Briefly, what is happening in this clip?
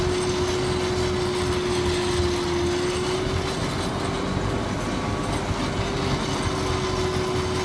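Trejon Optimal 2650HD tractor-mounted snow blower driven by a 160 hp Fendt Vario tractor, blowing heavy snow. It runs steadily, a constant whine over the noise of the engine and the thrown snow.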